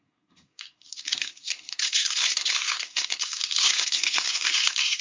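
A 2021 Absolute Football trading-card pack's wrapper being torn open and crinkled by hand, starting about a second in and crackling continuously.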